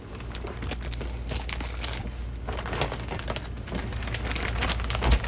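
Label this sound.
plastic packaging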